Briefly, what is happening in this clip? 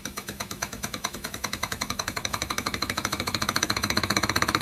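Small model Stirling engine with glass cylinders, started by a flick of its flywheel, running with a rapid, even mechanical clicking. The clicking grows faster and louder as the engine comes up to speed.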